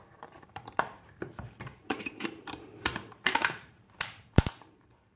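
Hard plastic clicks and taps of a Samsung B355E feature phone being put back together by hand: the battery pressed into place and the back cover snapped on. It is a quick, irregular run of clicks, with a firmer snap after about four and a half seconds.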